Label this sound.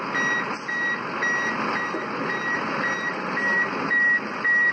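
reversing alarm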